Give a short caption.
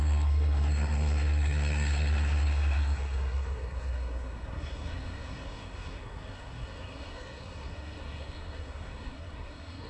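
EMD GP40-2LW diesel locomotive running light and pulling away along the track. Its turbocharged V16 gives a heavy low rumble under a steady high whine.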